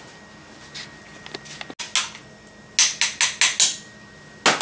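Metal spoon clinking against a glass pitcher: a few light clicks, then a quick run of five ringing clinks about three seconds in and two more near the end.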